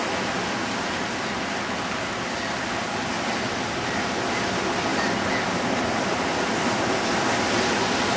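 Ocean surf breaking and washing around in shallow water, a steady loud rushing noise with no distinct breaks.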